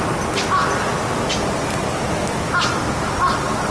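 A crow cawing: four short caws, two in quick succession near the start and two more about two and a half seconds later, over a steady low background hum.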